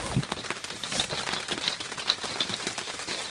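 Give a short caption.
Scattered knocks, clicks and canvas rustling as a pop-up camper's support poles are pushed into place against the tent canvas.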